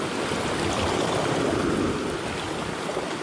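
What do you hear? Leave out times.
Small sea waves washing against a rocky shoreline: a steady wash that swells as each wave comes in.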